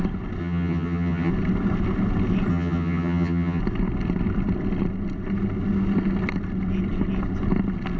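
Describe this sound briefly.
Steady, loud rush of wind buffeting and tyre rumble on a mountain bike's helmet- or bar-mounted GoPro as it rolls along a dirt canal towpath. A few faint clicks come through.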